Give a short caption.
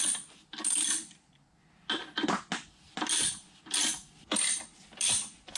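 Hex key turning the socket head cap screws that draw a bearing cap down onto a Bridgeport mill's belt housing, with a short metallic click-scrape on each stroke. There are two strokes, a brief pause.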